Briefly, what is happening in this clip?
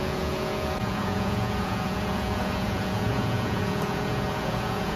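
Bakery machinery running: a steady mechanical drone with several steady hum tones over a rushing noise.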